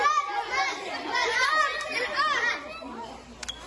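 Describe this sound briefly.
Several children's voices talking and calling out over one another, an overlapping chatter of kids.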